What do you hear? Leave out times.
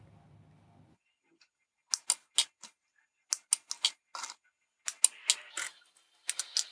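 Small flush cutters snipping the wire leads of LEDs, a string of sharp clicks at irregular spacing, with light clicks of the trimmed LEDs being dropped into a plastic dish.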